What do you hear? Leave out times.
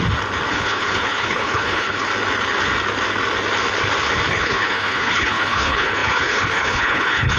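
Hurricane wind blowing hard and steadily.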